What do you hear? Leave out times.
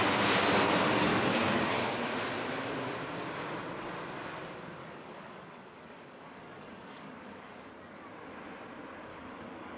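Airbus A380 four-engine jet airliner flying low overhead.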